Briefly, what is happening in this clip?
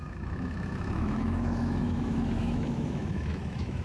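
JCB ecoXcellence backhoe loader's diesel engine working under load.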